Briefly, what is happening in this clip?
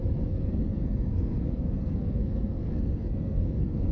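Cabin noise of an IndiGo airliner in flight: a steady, deep rumble of engines and rushing air with a faint steady hum above it.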